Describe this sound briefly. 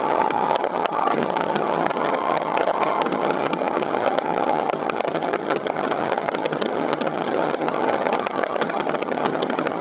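Large fireworks display going off in a dense, continuous barrage of bangs and crackles.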